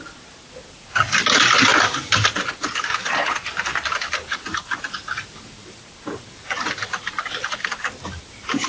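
Typing on a computer keyboard: a quick run of key clicks about one and a half seconds in, the loudest part, then fainter, scattered keystrokes.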